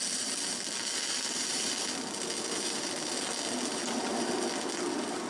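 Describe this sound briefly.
Cordless heat gun running steadily, its fan giving a hiss with a steady whine, to heat an 8mm bullet connector for soldering.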